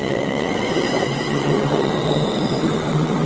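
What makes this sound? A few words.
train horn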